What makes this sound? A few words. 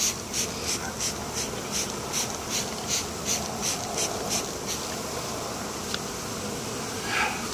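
spray bottle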